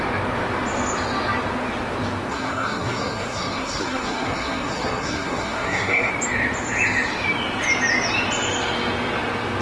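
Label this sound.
bird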